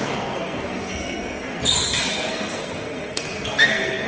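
Badminton rally in a large sports hall: sharp racket hits on the shuttlecock and shoes squeaking on the court floor, the loudest about two seconds in and again near the end, over echoing background chatter.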